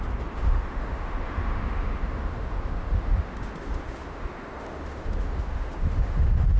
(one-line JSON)
{"title": "Nossa Senhora do Pópulo, Portugal - Átrio EP2, ESAD.CR", "date": "2014-03-03 18:40:00", "description": "An out door place form ESAD.CR, neer of forest. Mostly used by students and teachers", "latitude": "39.39", "longitude": "-9.14", "timezone": "Europe/Lisbon"}